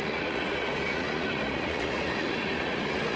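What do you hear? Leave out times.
Freight train tank cars rolling past at steady speed: continuous, loud wheel-on-rail noise. A few thin, steady high-pitched ringing tones run over it.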